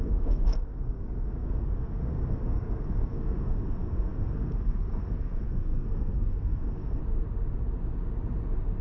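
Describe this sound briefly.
A car driving on city streets.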